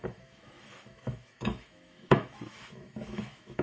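Hands mixing and squeezing dough in a glass bowl: irregular knocks and taps as fingers and dough hit the glass, with soft rubbing between them.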